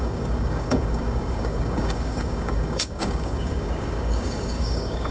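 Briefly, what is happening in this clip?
Scissors snipping through stereo wiring-harness wires.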